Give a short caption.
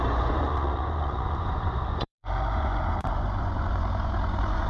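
Oliver tractor engine running steadily under load while pulling a moldboard plow through sod.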